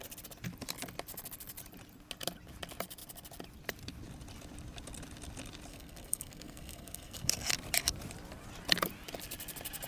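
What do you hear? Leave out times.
Socket ratchet clicking in short runs as the 12 mm bolts holding the shift assembly are backed out, with scattered knocks and clinks of the tool and the loose bolts and a few louder clicks late on.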